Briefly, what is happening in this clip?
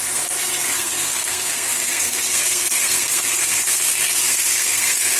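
Chicken pieces and oil sizzling in a kadai as they fry, a steady hiss.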